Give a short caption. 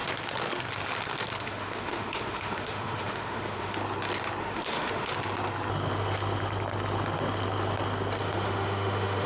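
Plastic freezer bag crinkling and crackling as it is pressed down and sealed in a sous-vide water bath, over the steady low hum of the running BONIQ immersion circulator. Later come a few sharp knocks, the loudest two close together, as things are set in place on the container.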